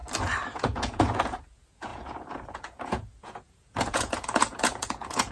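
Stiff clear plastic packaging tray being handled and pulled at, a run of irregular crackles and clicks. It pauses briefly about one and a half seconds in and again just before four.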